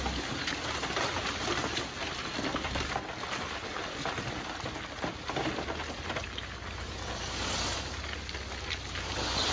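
Komatsu D51PX bulldozer running under load while pushing stone, with a steady low engine drone and scattered short knocks and clanks.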